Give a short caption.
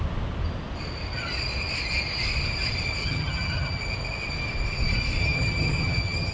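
Freight train behind two diesel locomotives rolling through the yard, its wheels squealing on the rails.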